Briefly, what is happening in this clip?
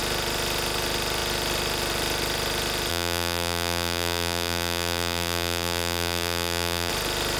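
1994 Lister Petter AD1 single-cylinder air-cooled diesel engine running steadily at its governed 3000 rpm, driving a 5 kVA generator.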